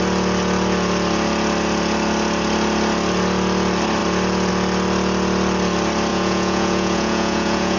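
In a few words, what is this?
small engine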